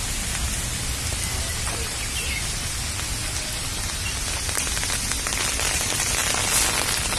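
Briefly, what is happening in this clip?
Wind buffeting the microphone in a fluttering low rumble over a steady outdoor hiss, with a few faint bird chirps.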